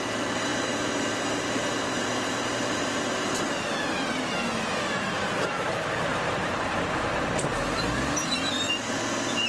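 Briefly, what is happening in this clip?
A WhiteGMC garbage truck's Cummins L10 inline-six diesel revs up and holds at high speed while the side-load compactor cycles. It drops back to idle and revs up again, three rises in all, with a few short squeaks from the packer.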